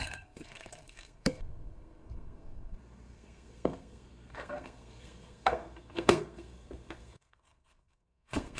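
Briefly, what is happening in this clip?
A run of kitchen prep sounds: clinks and taps of chopsticks and utensils against glass and metal dishes, and scattered knocks.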